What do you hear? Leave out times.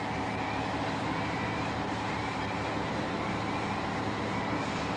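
Steady engine drone of a fire engine running its pump to supply hose lines at a working fire.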